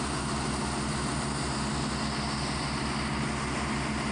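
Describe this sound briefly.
Diesel engine of a tractor and the portable air compressor it tows running steadily at constant speed, with a constant hiss of compressed air and water blowing out of a borewell.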